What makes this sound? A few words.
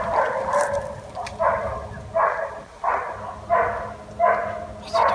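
dog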